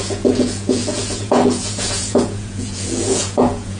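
Marker pen squeaking on a whiteboard in a string of about seven short strokes as words are written and underlined.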